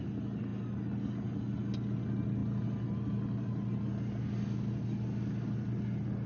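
Small electric motor of a 45-288B mini portable washing machine running with a steady hum, turning the pulsator in the wash tub.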